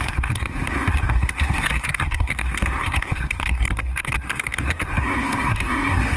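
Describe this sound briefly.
ATV engine running as it is ridden along a dirt trail, its pitch rising and falling several times as the throttle opens and eases. Frequent short knocks and rattles run through it.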